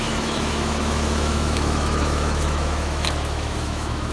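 ICP (Carrier) heat pump outdoor unit running in cooling mode: the compressor and condenser fan give a steady low hum.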